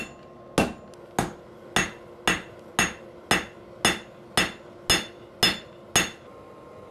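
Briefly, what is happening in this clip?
Hand hammer striking red-hot steel on an anvil, each blow a sharp ringing strike.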